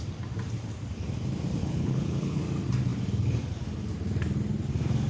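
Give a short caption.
Portable rice huller-polisher running on its small petrol engine, a steady low engine drone.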